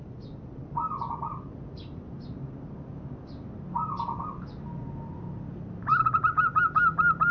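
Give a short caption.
Zebra dove cooing.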